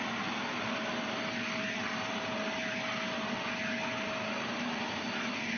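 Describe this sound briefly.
Truper ASP-06 wet/dry shop vacuum running steadily while its floor nozzle sucks up water from tile.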